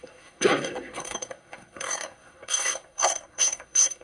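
Ratchet wrench clicking in a run of short strokes as a bolt is worked loose, the strokes coming faster toward the end.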